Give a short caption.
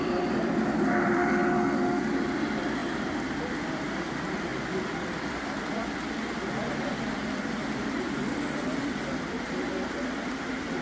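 Three-rail O gauge model trains running on the layout: a steady rumble of wheels on the track.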